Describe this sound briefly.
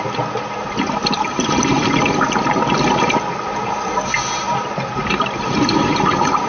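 Scuba diver breathing through a regulator underwater.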